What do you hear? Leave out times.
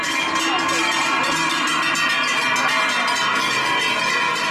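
Large cowbells hung on cows' necks, clanging continuously as the herd walks along. Many bells ring over one another in a dense, steady metallic din.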